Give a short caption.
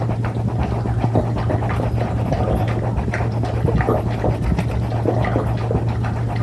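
A pug panting faintly, with soft breathy puffs, over a steady low hum.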